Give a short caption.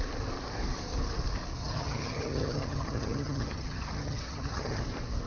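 Wind noise on the microphone of a handlebar-mounted camera as a mountain bike rolls over gravel, with tyre noise; a steady rushing sound.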